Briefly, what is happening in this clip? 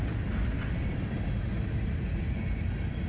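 Freight train coal hopper cars rolling past close by: a steady rumble and clatter of steel wheels on rail, with some high wheel squeal.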